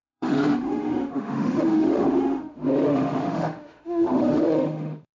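Bear roaring in three long, low calls, the first starting about half a second in and the last stopping about a second before the end.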